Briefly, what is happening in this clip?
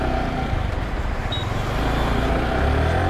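Motorcycle engine under way, its pitch rising and falling as it accelerates and eases off through the gears, with a steady rush of wind and road noise.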